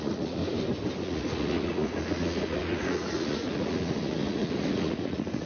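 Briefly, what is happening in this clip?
Freight cars (tank cars, covered hoppers and boxcars) rolling past at speed: a steady rumble with wheel clatter on the rail joints.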